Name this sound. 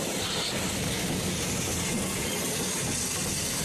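steam locomotive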